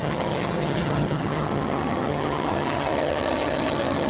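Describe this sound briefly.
Twin-engine jet airliners on final approach, their engines running as they pass low, in a few separate passes.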